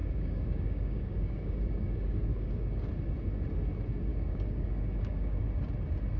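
Steady road noise of a car cruising at expressway speed, heard from inside the cabin: a constant low rumble of tyres and engine, with a few faint ticks.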